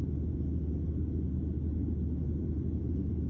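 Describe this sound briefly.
Steady low rumble of jet airliner cabin noise during the climb after takeoff: the Boeing 737's engines and the rushing airflow, heard from a window seat over the wing, loud and unchanging throughout.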